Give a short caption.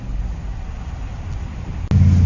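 Low engine rumble of a nearby motor vehicle.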